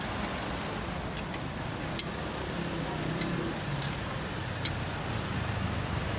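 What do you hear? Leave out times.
Street ambience.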